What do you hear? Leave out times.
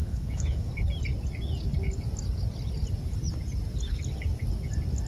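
Outdoor ambience: a low, uneven rumble with faint bird chirps scattered through it and a thin, steady high-pitched tone.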